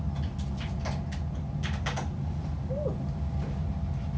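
Several sharp key clicks from an ultrasound machine's console keyboard over a steady low hum, bunched in the first half and a couple close together around two seconds in.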